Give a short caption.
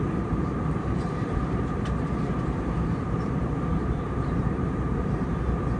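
Steady cabin noise of an Airbus A320-200 in flight.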